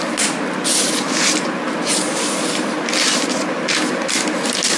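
Paper rustling as the pages of a spiral-bound notebook are turned, in several short rustles, with a sharp click about half a second in.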